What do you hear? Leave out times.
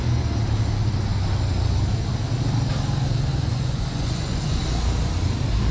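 City street traffic: engines of cars, jeepneys and motorcycles running and passing, a steady low rumble.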